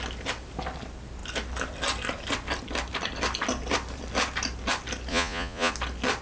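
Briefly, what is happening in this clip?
Close-miked chewing of spicy jjajangmyeon noodles with squid and shrimp, and green onion kimchi: a steady stream of quick wet clicks and smacks, with a few louder bites.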